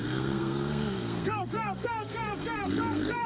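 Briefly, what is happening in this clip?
Dirt bike engines running steadily.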